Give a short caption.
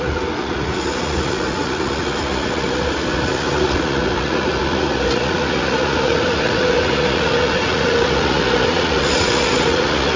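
Train moving along the track, a steady rumble with a steady tone running above it.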